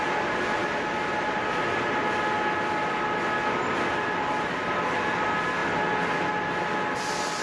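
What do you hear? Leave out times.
Wood pellet production line machinery running: a steady loud din with several constant high tones over a broad rumble.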